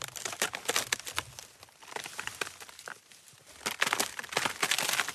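Dry forest wood and twigs snapping and crackling in a dense run of sharp cracks. It starts suddenly, eases off in the middle, and builds again to its loudest near the end.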